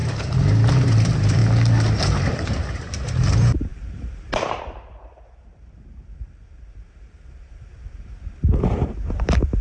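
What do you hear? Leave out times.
Pickup truck engine pulling slowly over a rutted dirt trail.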